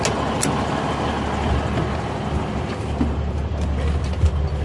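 Cummins NTC 400 inline-six turbo diesel in a Mack Cruiseliner cab-over idling steadily with a low hum, with two sharp clicks in the first second.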